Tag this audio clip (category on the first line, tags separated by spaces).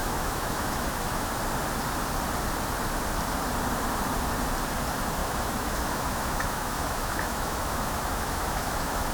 Soundscapes > Nature
raspberry-pi nature sound-installation phenological-recording weather-data modified-soundscape artistic-intervention natural-soundscape Dendrophone soundscape data-to-sound alice-holt-forest field-recording